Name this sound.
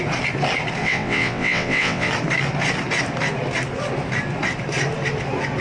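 spoon scraping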